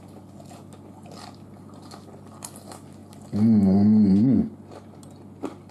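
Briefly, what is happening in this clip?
A person chewing and biting into crisp fried chicken, faint wet mouth clicks throughout.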